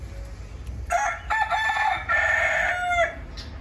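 A rooster crowing once, a single call of about two seconds that starts about a second in and ends on a held note.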